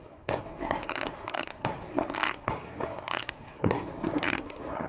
Casa do Castelo, Colmeosa - Countryside NYE fireworks from a distance
Recorded in the woods of a secluded house not far from Santa Comba Dão. Fireworks celebrating the beginning of 2020 are heard from a distance in an otherwise quiet place. This was recorded a few minutes after midnight with the internal XY mic of a Zoom H2n.